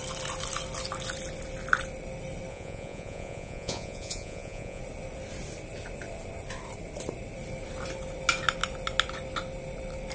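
Hot milk poured from a steel pot into a ceramic mug for about two seconds, ending in a knock, then a few single clicks; near the end a metal spoon clinks quickly against the inside of the mug as it is stirred. A faint steady hum sits underneath.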